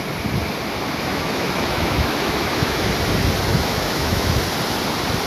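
Waterfall rushing steadily as many streams of water pour down a mossy rock face, a little louder from about one and a half seconds in.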